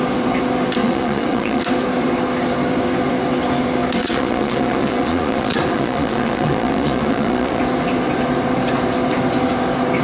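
Steady workshop hum with a handful of sharp metallic clicks, the loudest about halfway through, as a part held in a lathe's four-jaw chuck is turned by hand and its jaws adjusted against a dial indicator.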